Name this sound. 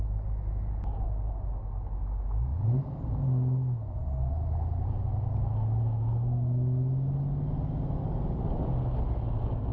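car engine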